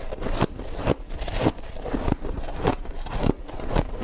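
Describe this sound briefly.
Close-up chewing of a mouthful of shaved ice.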